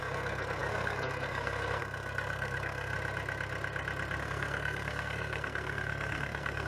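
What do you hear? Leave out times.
Husqvarna FS6600D concrete saw's John Deere four-cylinder turbo diesel engine running steadily at idle.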